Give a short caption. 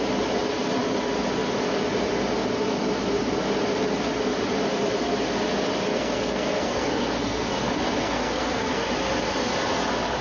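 Teckwin TeckStorm UV flatbed inkjet printer running as it prints: a loud, steady whirring machine noise with a few steady hums in it.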